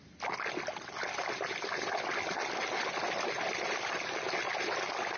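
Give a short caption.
Water sloshing and splashing in a basin as a hand scrubs a mud-covered plastic toy vehicle under the water.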